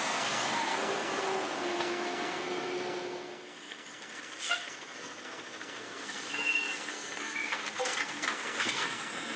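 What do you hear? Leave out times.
Heil Durapack 7000 automated side-loading garbage truck working at the curb: its diesel engine running and revving for the hydraulic gripper arm as it reaches out, grabs and lifts a cart, with sharp air-brake hisses in between.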